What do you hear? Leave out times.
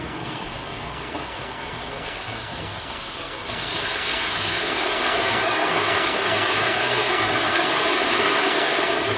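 Homemade aluminium-cased rocket motor test-fired: a sputtering fuse hisses.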